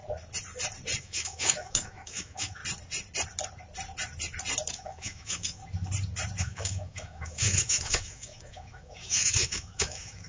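A carrot being peeled against a boti blade: its skin scraped off in quick short strokes, about three or four a second, then two longer scrapes near the end.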